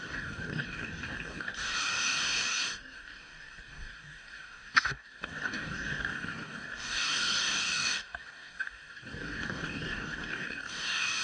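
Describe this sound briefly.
A scuba diver breathing through a regulator underwater.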